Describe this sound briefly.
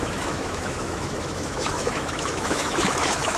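Ocean surf on a beach.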